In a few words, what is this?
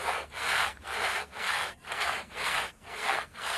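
axe and saw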